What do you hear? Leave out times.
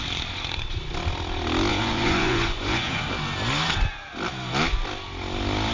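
Motocross bike engine heard from an onboard camera, revving hard and rising and falling in pitch again and again as the throttle is worked through the track.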